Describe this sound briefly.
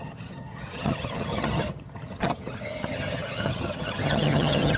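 Electric motor and gearbox of a Tamiya CR-01 scale RC crawler whining in short bursts, rising and falling with the throttle as it climbs over tree roots. Many sharp knocks and clunks come from the tyres and chassis striking roots and dirt.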